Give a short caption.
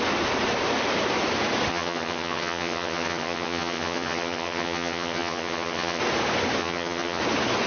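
A stream's water running steadily.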